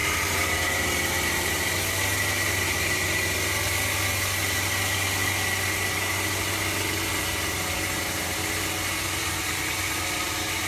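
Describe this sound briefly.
Gas-powered hedge trimmer's small engine running at a steady idle.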